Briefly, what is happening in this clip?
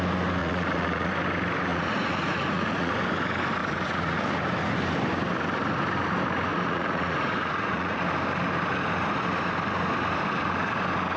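Large helicopter running on the ground with its rotors turning.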